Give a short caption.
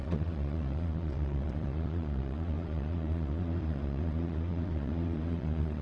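Car driving on a rain-wet road, heard from inside the cabin: a steady drone of engine and tyre noise, with a few sharp ticks scattered through it.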